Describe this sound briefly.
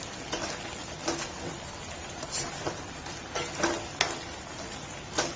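Shrimp simmering in sauce in a frying pan.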